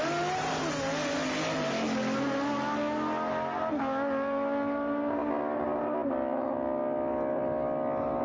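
A dragster and a drag motorcycle launching side by side, their engines at full throttle. The pitch wavers off the line, then climbs and drops sharply at gear changes about one and a half, three and a half and six seconds in, growing duller as they run away down the strip.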